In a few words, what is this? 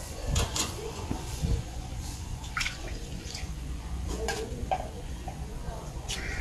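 water sizzling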